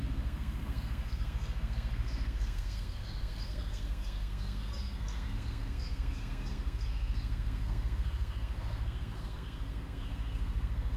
Geinegge, Hamm, Germany - borderline mix at the Geinegge
i’m sitting on a bench right at a local stream know as “Geinegge”; it’s a small strip of land along the stream, in parts even like a valley, re-invented as a kind of nature reserve… immediately behind me begins a seizable industrial area… listening to the seasonal mix the borderline creates...
8 May 2015, 14:55